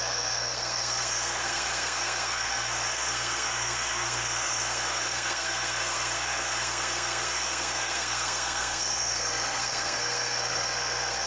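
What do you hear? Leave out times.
Alexander Model 3A pantograph engraving machine running under power, its belt-driven spindle cutting an index mark into a German silver dial blank. A steady high whine runs throughout, with the cutting noise rising and falling a few times as the stylus is guided around the template.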